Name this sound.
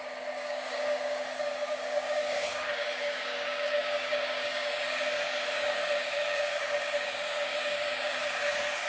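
hair dryer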